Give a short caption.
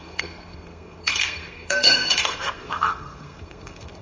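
Metal potato ricer clinking and knocking against a glass bowl as cooked potatoes are pressed through it. There are several sharp clinks with a brief ring.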